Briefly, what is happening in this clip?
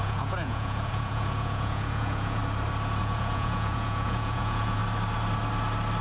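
Tuk-tuk (auto rickshaw) engine running steadily as it drives, heard from inside its open cabin, with the hiss of rain and tyres on a wet road.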